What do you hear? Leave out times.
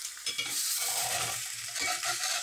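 An egg sizzling as it fries in bacon grease in a Lodge cast iron skillet. A slotted metal spatula scrapes and taps against the pan now and then as it is worked under the egg.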